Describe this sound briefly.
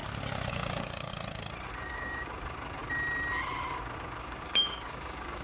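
Tractor engine running steadily while reversing.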